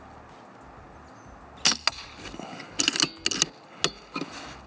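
Air rifle firing at a target: a sharp report about two seconds in, followed a fraction of a second later by a second crack, then a quick cluster of clicks and two more sharp cracks near the end.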